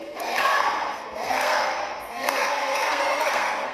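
A group of children shouting and cheering together in a few loud phrases, each about a second long, for a birthday surprise.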